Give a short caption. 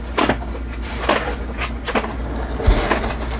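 2019 Bowman's Best baseball cards being handled and sorted, giving faint, irregular clicks and rustles.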